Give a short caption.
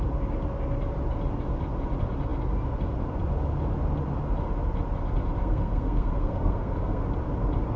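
Steady road noise of a car driving on a highway, heard from inside the car: an even, low rumble of tyres and engine.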